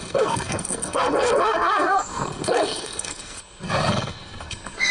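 A dog barking and whining with a wavering pitch, then, after a short break, a horse's loud, quavering whinny that fills the last second or so.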